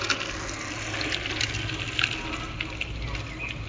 Canadian geese make a lot of noise near the Vas-t'y-frotte island, which is a very strange name. it means... huh, how to explain... in old french, something like : go there and rub you. That's not very clear. In fact, what is sure is that island represent a natural sanctuary, as it was a military domain until shortly. Birds especially go here in colony.